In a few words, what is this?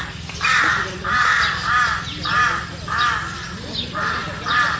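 crow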